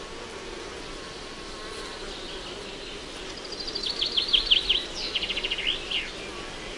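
Insects such as bees and flies buzzing steadily over flowering meadow plants. About halfway through, a songbird sings one short phrase: a run of high notes going into a fast trill and ending in a couple of falling notes.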